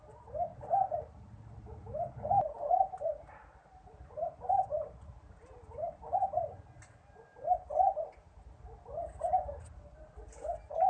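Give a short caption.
Laughing dove (Senegal dove) cooing.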